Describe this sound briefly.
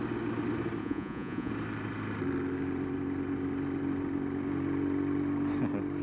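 Kawasaki ZX-10R inline-four engine running at a steady cruise under wind noise, heard from the rider's seat.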